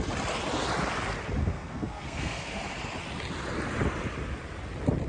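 Small waves washing up onto a shell beach, surging in twice, under a steady rumble of wind buffeting the microphone.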